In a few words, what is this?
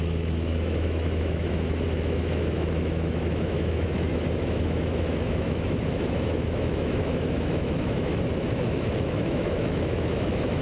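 biplane engine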